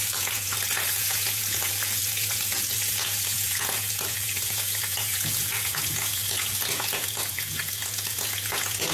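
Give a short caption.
Slices of ham frying in a hot pan: a steady sizzle full of small crackling pops, over a steady low hum.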